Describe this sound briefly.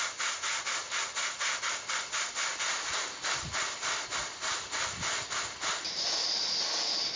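Twin-cylinder horizontal model steam engine running on steam, its exhaust giving an even, rhythmic hissing chuff. The exhaust steam is piped into a tub of water.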